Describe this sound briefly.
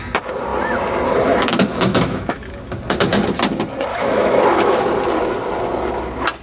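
Skateboard wheels rolling over rough asphalt with a continuous rumble.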